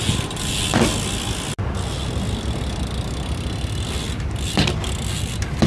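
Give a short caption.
BMX bikes being ridden on pavement.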